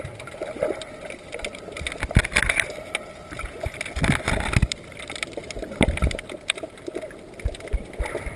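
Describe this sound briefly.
Underwater sound picked up by a submerged GoPro.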